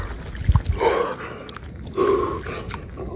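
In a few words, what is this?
human breathing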